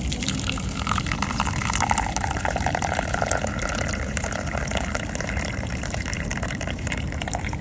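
Water pouring in a steady stream from a bottle into a clear Tritan plastic teapot onto loose sencha leaves, splashing and filling the pot, stopping shortly before the end.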